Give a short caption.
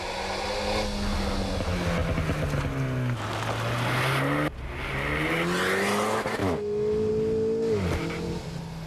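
Alpine A110's 1.8-litre turbocharged four-cylinder engine revving hard through the gears, its pitch climbing under acceleration and dropping away on the lift-offs and shifts, with several sudden breaks in the sound.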